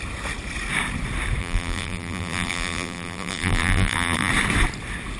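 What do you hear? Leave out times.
Water washing against a paddled kayak's hull on a choppy sea.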